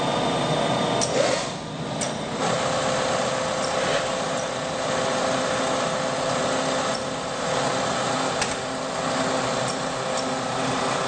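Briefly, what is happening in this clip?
Automatic copying shaper running under power: its electric spindle motors give a loud, steady whine.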